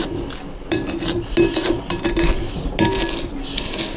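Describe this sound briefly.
A utensil stirring and scraping egg, sugar and vanilla around a mixing bowl by hand, with irregular clinks and knocks against the bowl.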